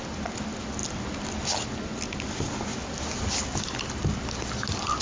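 A puppy chewing and crunching her food, a run of small irregular crunches and clicks, with louder crunches about one and a half seconds in and about four and a half seconds in.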